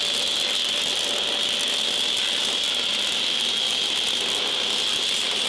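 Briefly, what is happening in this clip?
Steady loud machinery noise: a continuous hiss with a high whine in it. No hammer blows are heard.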